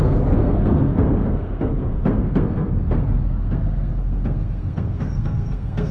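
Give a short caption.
Road traffic with a steady low engine rumble.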